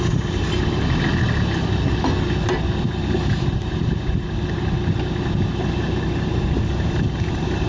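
Off-road SUV engine idling steadily while the vehicle sits stuck in sand, with two sharp clicks about two seconds in.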